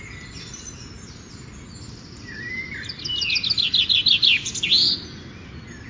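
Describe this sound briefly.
Songbirds singing outdoors.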